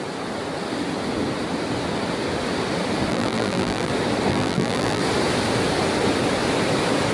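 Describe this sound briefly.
Heavy storm surf in a cyclone: a continuous rush of breaking waves crashing against a pier, mixed with wind.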